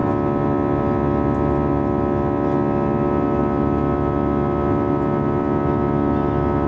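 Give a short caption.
Airbus A320 jet engines heard inside the cabin near the wing during the climb after takeoff: a steady drone made of several fixed tones over a low rumble.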